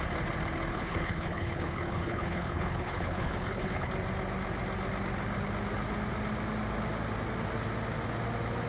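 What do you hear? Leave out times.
Caterpillar diesel engine of a 1999 Sterling dump truck running.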